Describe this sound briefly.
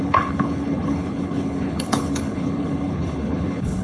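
Knife cutting grilled chicken on a plastic cutting board: soft scraping and a few sharp taps of the blade on the board.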